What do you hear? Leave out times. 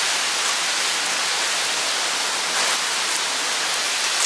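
Steady rush of stream water.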